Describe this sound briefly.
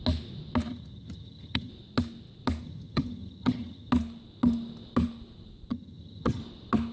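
Gerber Bear Grylls Ultimate survival knife chopping into a dead log.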